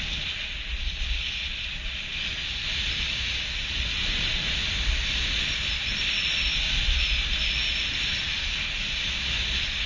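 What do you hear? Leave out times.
Skis hissing and scraping over packed snow during a downhill run.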